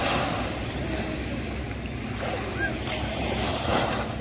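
Small waves washing in and breaking on a sandy shore, with wind rumbling on the microphone.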